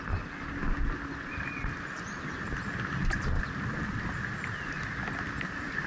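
Tufted titmice landing on and pecking at a mesh tray feeder of mixed seed, making a few soft knocks and taps, with a louder pair of knocks about three seconds in, over a steady faint hiss.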